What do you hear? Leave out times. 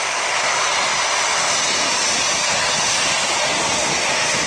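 Jet engines of an easyJet Airbus A320-family airliner running at taxi power close by.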